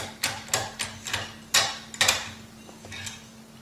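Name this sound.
lock pick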